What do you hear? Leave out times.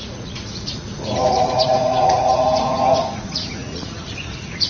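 A drill command shouted across the parade ground.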